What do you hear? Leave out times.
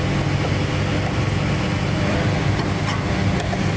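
A steady, loud, low engine drone, with a few faint clicks on top.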